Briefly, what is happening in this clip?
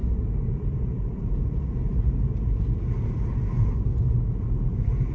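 Steady low rumble of a car driving, engine and tyres on the road heard from inside the cabin.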